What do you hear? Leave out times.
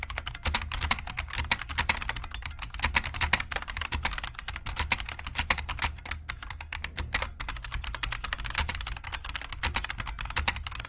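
Fast touch typing on an IBM Wheelwriter keyboard's buckling-spring switches: a dense, unbroken run of sharp clicks.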